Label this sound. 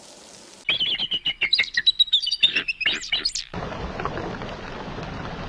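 hawk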